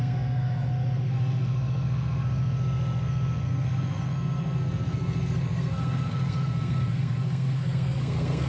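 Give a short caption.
Class 68 diesel-electric locomotive's engine working hard as it pulls away with its train.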